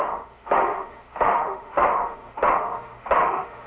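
Automatic punch press cutting and forming wire cranks and axles in a die, stamping in a steady rhythm of about one and a half strokes a second, each stroke a sudden hit that fades quickly.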